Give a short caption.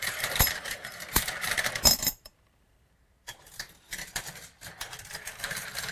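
Steel and glass marbles rolling and clattering down the plastic tracks and metal rails of a GraviTrax marble run, with bright metallic tings as they drop into the die-cast metal bed of a 1976 Matchbox Lesney Site Dumper toy truck. The run repeats several times, each breaking off into a short silence.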